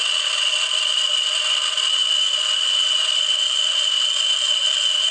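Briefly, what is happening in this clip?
A train of 3D-printed plastic gears spinning at high speed in a water-filled housing, churning the water: a loud, steady mechanical whine with a strong high tone, while lower tones climb slowly as the gears speed up.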